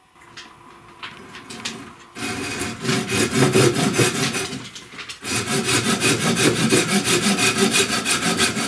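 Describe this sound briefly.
Knife blade scraping bark off a wooden branch in quick, steady, repeated strokes.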